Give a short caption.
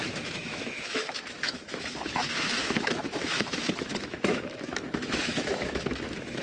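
Norco Sight full-suspension mountain bike riding down a rough dirt trail: constant tyre noise on the ground with crackling and rattling, and many sharp knocks as it hits bumps.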